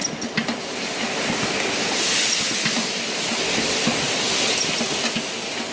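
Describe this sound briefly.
Semi-automatic riveting machine with an indexing table running.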